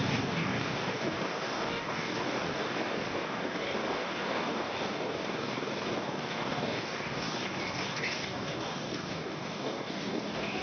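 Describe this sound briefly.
Small motorcycles riding slowly across a railway level crossing, engines running, over general outdoor traffic noise.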